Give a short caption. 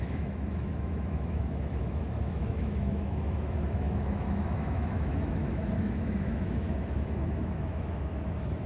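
Freight train of autorack cars rolling past on the rails with a steady low rumble.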